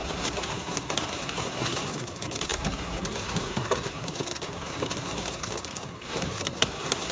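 Heavy rain pelting the roof and windows of a car, heard from inside the cabin as a dense hiss of countless drop impacts, with low rumbles near the start and again about two and a half seconds in.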